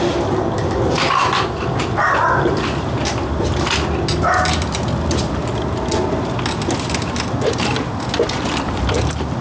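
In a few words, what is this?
dog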